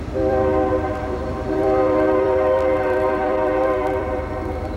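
Diesel locomotive air horn sounding a multi-note chord: a shorter blast followed by a longer one of about two and a half seconds, over a low steady rumble of the approaching train.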